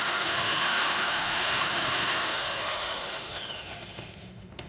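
Corded electric drill boring a countersink recess into a laminated wood panel, running steadily. About two and a half seconds in the trigger is released and the motor winds down with a falling whine.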